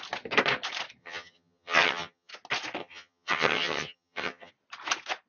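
Lipstick tubes clicking and clattering against each other and the cardboard as they are set down, one after another, into a shoebox divider: an irregular run of short knocks and rattles.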